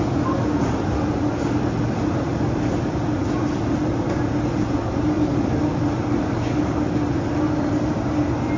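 KTX-Eum electric multiple unit at the station platform, giving a steady hum with a low droning tone over a rumble. A faint high whine joins near the end.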